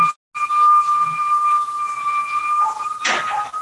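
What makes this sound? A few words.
tone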